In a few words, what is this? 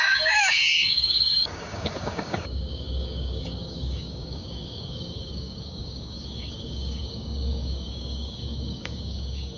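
rooster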